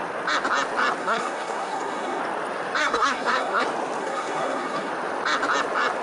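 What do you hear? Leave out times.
Duck quacking in quick runs of four.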